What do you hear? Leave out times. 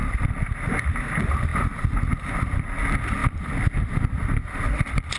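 Sea water rushing and splashing around a surfboard as it is paddled and ridden through breaking whitewash, heard through a GoPro's waterproof housing, with wind buffeting the microphone.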